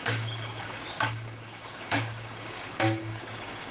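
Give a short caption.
Steady rush of running water, like a forest stream.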